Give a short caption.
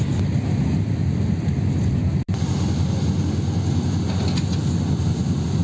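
Steady low drone of a catamaran ferry's engines heard from on board.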